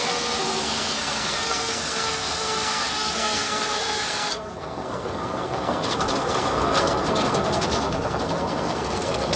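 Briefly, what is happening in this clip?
Large circular sawmill head saw cutting through a log on a carriage: steady mechanical noise with a faint whine that shifts in pitch.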